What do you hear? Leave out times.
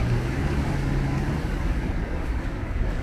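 Street traffic noise: a steady low rumble.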